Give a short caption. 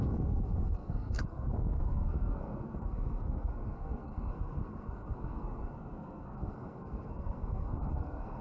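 Wind buffeting the microphone in gusts over water lapping against a small boat's hull.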